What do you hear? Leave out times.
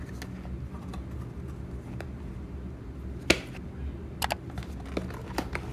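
Unboxing handling sounds: a cardboard box being opened, with packaging rustling and crinkling in short bursts and scattered sharp taps and clicks as a tablet case is lifted out and handled. A faint steady low hum runs underneath.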